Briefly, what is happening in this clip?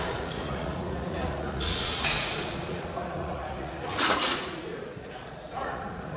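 Metal clanks of a loaded barbell row bar and its plates in a busy gym.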